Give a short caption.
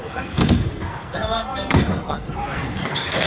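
Stunt scooter landing and riding on a skatepark ramp.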